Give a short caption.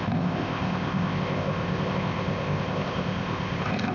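A 2017 John Deere 312GR skid steer loader's 51 hp Yanmar diesel running steadily as the machine drives and turns.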